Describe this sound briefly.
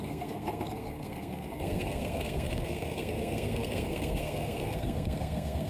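Vintage threshing machinery running steadily: a portable steam engine turning its flywheel and a long flat drive belt to power a threshing machine.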